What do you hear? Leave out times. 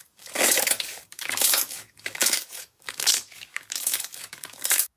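Hands squeezing, pressing and kneading slime: sticky wet squishing with crackly popping clicks. It comes in several separate takes that stop and start, one of them a slime packed with small beads.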